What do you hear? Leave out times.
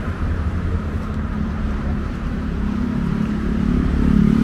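A motor vehicle passing close by on the street.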